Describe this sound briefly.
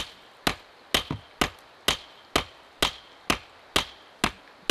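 Hand hammer striking hot mild steel held in tongs on an anvil while forging a belt buckle.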